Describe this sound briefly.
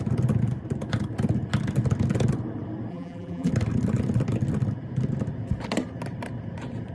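Typing on a laptop keyboard.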